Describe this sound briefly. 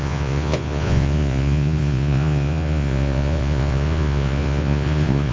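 Old car's engine idling steadily with a low, even hum.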